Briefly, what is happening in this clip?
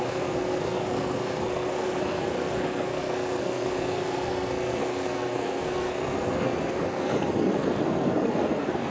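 A 1972 Rupp Roadster minibike's single-cylinder Tecumseh engine runs at a steady speed under way, with wind rushing over the microphone.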